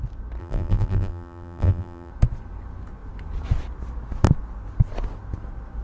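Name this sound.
computer keyboard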